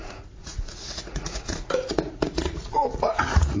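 A knife cutting along the back of a large grass carp, with irregular crisp clicks and crunches as the blade slices through the scaled skin and flesh and over the rib bones.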